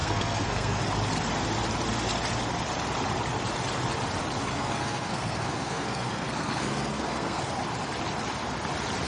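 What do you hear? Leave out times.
Small stream pouring between boulders in a little cascade, a steady splash and rush of water.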